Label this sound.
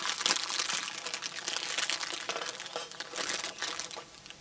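crinkling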